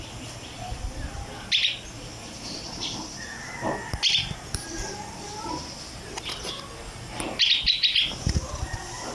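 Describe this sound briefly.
Yellow-vented bulbul fledgling calling for its parent.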